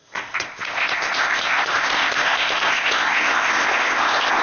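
Audience applauding: a few separate claps about a second in quickly build into steady, full applause from a large crowd.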